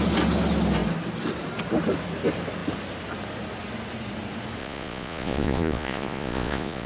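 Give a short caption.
Off-road rock crawler's engine running slowly as the vehicle crawls over granite boulders.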